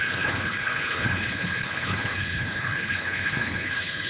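Brazing torch flame hissing steadily while a copper pipe joint on a hermetic refrigeration compressor is brazed, with a steady high-pitched whistle alongside.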